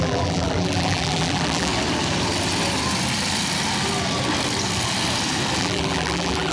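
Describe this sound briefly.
Engines of several demolition derby cars running and revving steadily as they drive around and push into one another on the dirt.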